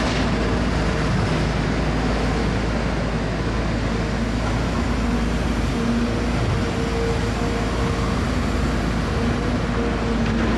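Diesel engines of a long-reach excavator and dump trucks running steadily at a construction site. A steady hum at one pitch comes and goes over the engine noise.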